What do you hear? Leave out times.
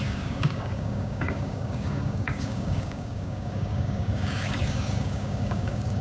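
Diced onions and ground spices sizzling in a hot nonstick frying pan over a steady low hum.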